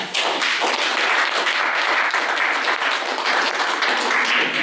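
A small seated audience applauding, many hands clapping steadily together.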